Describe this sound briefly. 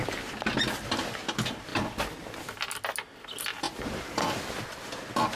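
A jangle of keys among irregular clicks, knocks and rustling from handling things in a tractor cab.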